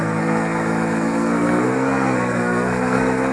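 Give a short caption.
Yamaha Bravo BR250 snowmobile's two-stroke engine running at a steady trail speed, heard from on board.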